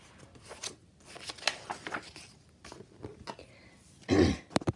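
Picture-book page being turned: paper rustling and crinkling in short scattered bursts, with a louder thump about four seconds in.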